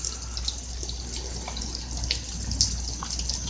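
Rain falling, with single water drops dripping close by at irregular moments.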